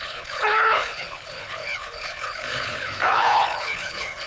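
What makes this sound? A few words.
flamingo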